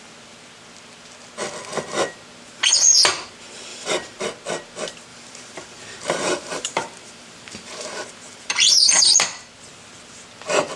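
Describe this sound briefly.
A keyway broach being forced through a pulley hub by a hand arbor press, its teeth cutting the keyway into the metal. Scattered sharp clicks and several longer rasping scrapes as the teeth bite in turn.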